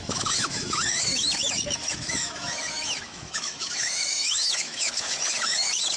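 Electric motors of radio-controlled off-road buggies whining, the pitch rising and falling again and again as the cars accelerate and brake around the track.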